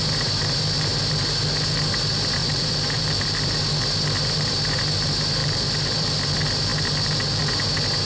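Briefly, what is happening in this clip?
Microlight aircraft's engine and propeller running steadily, very loud, a constant low drone with a steady high-pitched whine over it.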